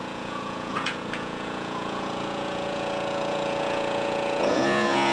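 Gison GPW-4500 pneumatic air hammer (4500 blows per minute) running steadily as it chips ceramic tiles off, a continuous mechanical buzz with two sharp clicks about a second in. Near the end its pitch dips briefly and it grows louder.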